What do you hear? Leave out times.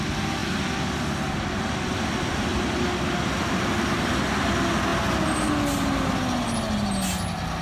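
Diesel engine of a Mack Granite garbage truck idling steadily.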